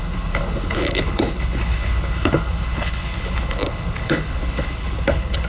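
Nippers cutting through a tough rubber trim rib on a seat frame: a few separate sharp snips and clicks, the loudest about a second in, against a low hum.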